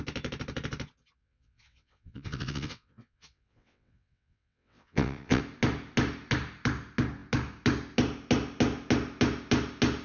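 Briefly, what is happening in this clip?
Hammer striking the handle of a flathead screwdriver driven against the far bearing in a BMX mid bottom bracket shell, to knock the bearing out.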